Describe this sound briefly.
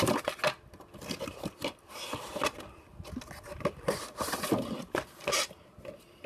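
Cardboard toy-train box being opened by hand, the inner box slid out and the packaging handled, making scraping and rustling in several bursts.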